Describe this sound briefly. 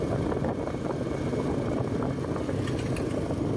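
Steady wind rush and road noise from riding in open traffic, with motorcycle engines running.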